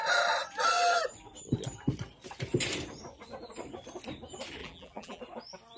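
A Shamo gamecock crows once, loud, for under two seconds with a short break in the middle. Then come a few sharp knocks and soft clucking from the pens.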